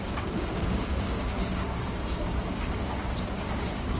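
Amtrak Coast Starlight passenger train in motion, heard from inside the car: a steady rumble of wheels on the rails under an even rush of running noise, with a faint low hum.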